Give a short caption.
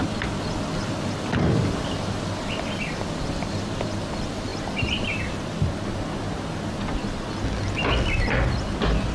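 A military jeep's engine runs loudly as it drives up.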